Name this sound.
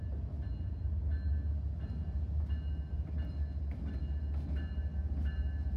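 diesel locomotive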